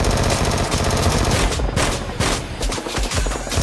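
Rapid automatic gunfire, a dense stream of shots in quick succession.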